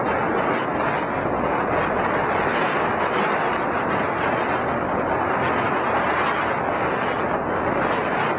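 Onboard sound of a BMW F800GS climbing a dirt hill: its parallel-twin engine running under load, blurred into a steady rush with wind and tyre noise on the microphone.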